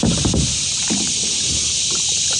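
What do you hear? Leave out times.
Kayak hull pushing out through tall grass.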